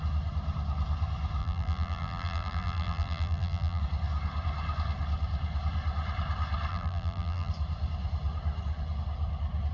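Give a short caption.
Three diesel-electric freight locomotives working hard up a grade: a loud, steady, low engine rumble with a constant throb, with container wagons rolling behind.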